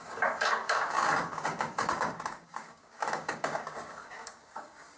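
Hand crank of a motorcycle lift's front-wheel chock being turned to clamp the wheel, with irregular clusters of metallic clicks and rattles.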